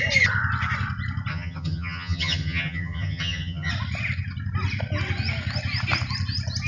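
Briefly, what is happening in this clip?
Wild birds calling.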